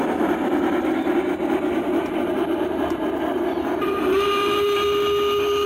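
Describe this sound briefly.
Large-scale model steam locomotive running steadily along the track.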